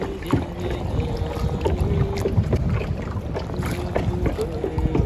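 A boat rower singing while paddling, long held notes stepping from one pitch to another, over wind rumble on the microphone and a few knocks from the boat.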